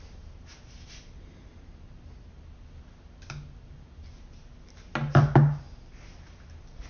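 Hand tool clattering against metal in a car's engine bay: a single sharp click about three seconds in, then a quick cluster of louder knocks and clatter about five seconds in, over a faint low hum.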